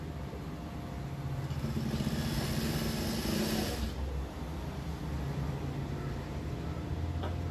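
Sewing machine stitching a seam, with a steady motor hum and two faster, louder runs of stitching, about one and a half seconds in and again near the end.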